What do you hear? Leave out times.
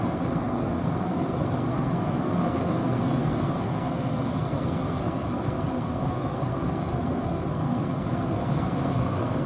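Outboard engines of wooden outrigger fishing boats running steadily as the boats push through breaking surf, mixed with the rush of the waves.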